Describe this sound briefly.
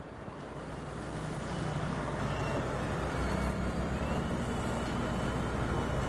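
John Deere tractor engine growing louder as it pulls up.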